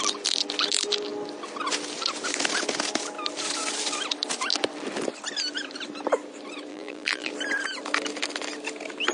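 Gloved hands handling the oily plastic oil-filter housing cap and fitting it back onto the filter housing: short clicks, scrapes and small squeaks of glove and plastic rubbing, over a faint steady hum.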